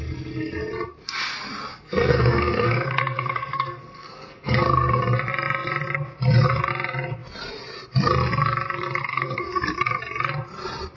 Sound effects > Animals
Recorded myself growling through a paper tube whilst said paper tube was on a empty glass of water. Imitating lions until I pitched it down to sound more monstrous.